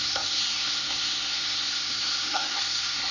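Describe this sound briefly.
Garlic and sofrito sizzling steadily in hot oil in a skillet, with irregular light taps as a wooden spoon stirs against the pan.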